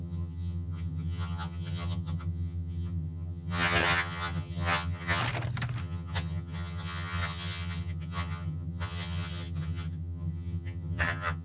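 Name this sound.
paper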